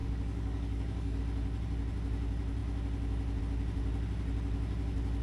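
2023 Yamaha MT-10's crossplane inline-four idling steadily, breathing through a Leo Vince de-cat mid pipe and the stock muffler.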